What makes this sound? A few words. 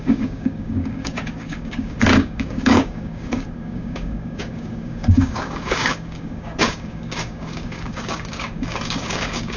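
cardboard box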